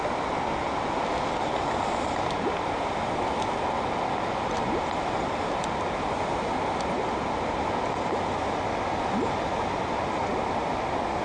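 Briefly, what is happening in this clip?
Steady low wash of river water and wind noise around the floating angler, with a few faint ticks scattered through.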